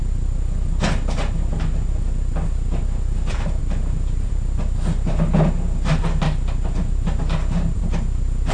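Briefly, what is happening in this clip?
Plastic bottles on a wooden treat-dispenser frame being knocked and spun by a West Highland White Terrier's nose.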